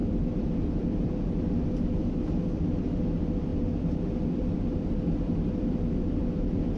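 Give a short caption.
Crane machinery running with a loud, steady low drone and a steady hum on top.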